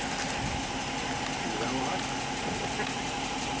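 Parked police cruiser's engine idling: a steady hum with a faint constant whine over it.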